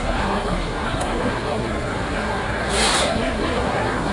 埔里魚市場, Puli Township - night market
night market, Many people are dining
12 November 2016, 20:30